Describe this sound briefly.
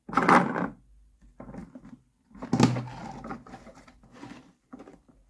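Hands handling and turning a hard plastic toy case inside its cardboard packaging sleeve: cardboard rubbing and scraping against the plastic.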